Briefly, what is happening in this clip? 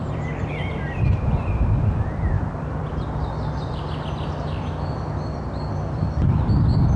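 Birds singing and chirping over a steady noisy background with a low hum.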